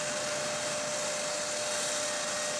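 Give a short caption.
Embraer ERJ-175 jet airliner standing on the ramp with its engines running, a steady jet whine over a constant rush.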